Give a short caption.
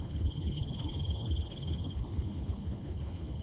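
Night insects, crickets chirping.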